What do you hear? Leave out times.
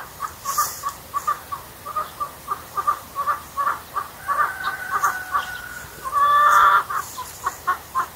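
A chicken calling, out of sight: one drawn-out call.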